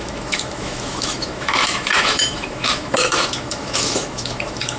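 Chopsticks and spoons clinking against ceramic bowls and plates while people eat: scattered light clicks, bunched about two seconds in and again about three seconds in.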